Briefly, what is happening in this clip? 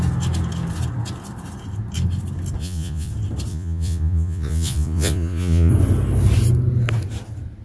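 Light rubbing and scattered small clicks as a gloved hand works a bolt into the oil filter housing on the engine block, over a low steady rumble.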